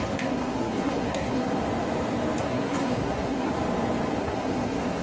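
Steady fan-like hum of a running machine in a workshop, with a few light clicks and rustles of hands handling a paper towel and the chainsaw.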